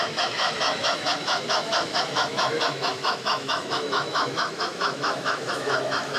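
Sound-equipped model steam locomotive chuffing steadily, about four to five chuffs a second.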